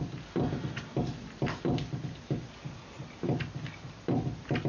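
Gloved hand working thick epoxy over a mug on a stopped cup turner, with irregular soft knocks and rubbing about twice a second.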